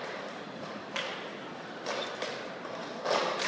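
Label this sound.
percussion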